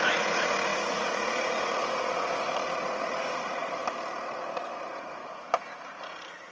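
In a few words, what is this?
kart engine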